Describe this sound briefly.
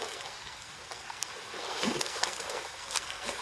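Water running and splashing, with many small splashes rising and falling in uneven swells.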